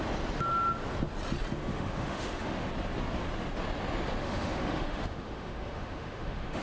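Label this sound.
outdoor ambience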